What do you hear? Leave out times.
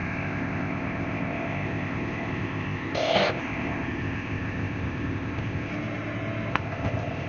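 Diesel engine of a single-drum road roller running steadily as it drives over a dirt road bed, with one sharp knock late on.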